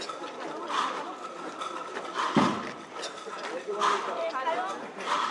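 Silver candelabra and metal fittings of a Holy Week paso clinking as the float sways with the costaleros' steps: repeated sharp chinks, with two heavier jolts, over a murmuring crowd.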